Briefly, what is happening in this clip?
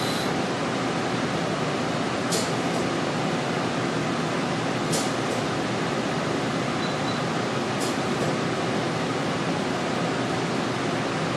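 Steady fan-like hum of running equipment.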